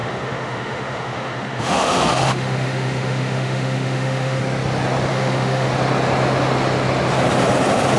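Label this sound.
balloon burner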